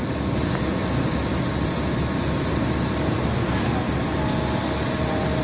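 Steady rumble of construction machinery on a concrete pour, with a faint whine held on a couple of pitches.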